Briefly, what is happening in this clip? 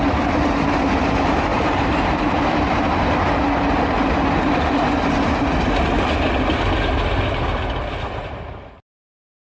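A passenger train: first a locomotive approaching with a low, pulsing drone.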